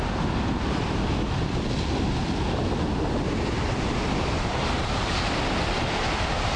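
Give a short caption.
Strong storm wind buffeting the microphone in a loud, steady rumble, with ocean surf breaking on the beach underneath.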